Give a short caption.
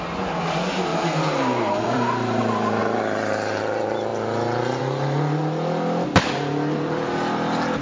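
Rally cars at full throttle on a tarmac stage, one car per shot across three cuts. Each engine climbs in pitch through a quick run of upshifts.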